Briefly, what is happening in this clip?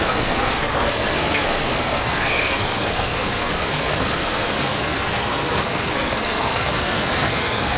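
Crowded outdoor swimming pool ambience: a steady rush of water noise with faint distant voices of bathers and an occasional faint shout.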